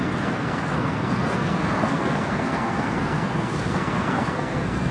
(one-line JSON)
{"title": "Northwest Washington, Washington, DC, USA - Weekend skateboarding at the Freedom Plaza", "date": "2016-10-18 10:00:00", "description": "Recording at Freedom Plaza, Washington, District of Columbia on a Sunday afternoon. There were about 20-30 skateboarders at this time and there is some light automobile traffic featured on this recording.", "latitude": "38.90", "longitude": "-77.03", "altitude": "21", "timezone": "America/New_York"}